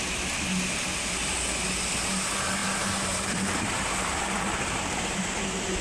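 Model train running along the layout's track: a steady electric-motor hum over the rush of wheels on the rails, a little louder around three and a half seconds in as it passes closest. The sound drops away suddenly near the end.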